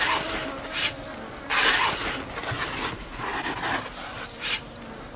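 Digging in sand: repeated rasping scrapes, roughly one a second, with quieter gaps between strokes.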